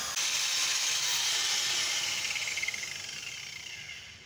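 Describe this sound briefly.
Electric angle grinder with a freshly replaced bearing, test-run: the motor runs at full speed with a high whine.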